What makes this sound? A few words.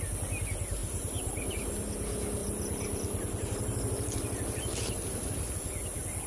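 engine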